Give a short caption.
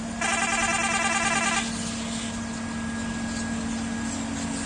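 Diesel engines of a wheeled excavator and farm tractors running steadily while soil is dug and loaded into tractor trolleys.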